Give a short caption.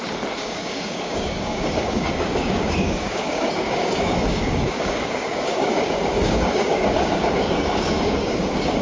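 Freight train passing on the track.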